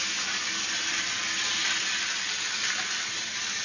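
Hornby Dublo three-rail Bo-Bo diesel model locomotive running steadily around metal track, giving a continuous hissing rattle of wheels on rail with a faint hum from its motor. The motor sounds alright: it is running smoothly.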